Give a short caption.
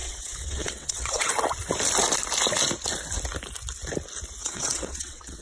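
Open water sloshing and splashing in a hole cut through lake ice as a rope line runs through it, swelling louder in surges, with a low rumble underneath.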